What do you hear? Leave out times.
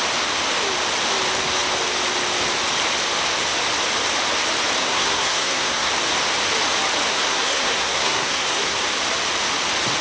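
Steady rushing noise of a cruise boat underway on a lake: water streaming past the hull, mixed with wind.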